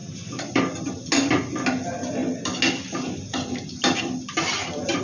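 Metal pots and utensils clinking and knocking: about half a dozen sharp, irregularly spaced clinks, each with a short ring.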